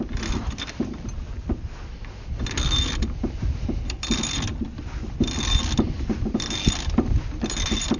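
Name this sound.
ratchet wrench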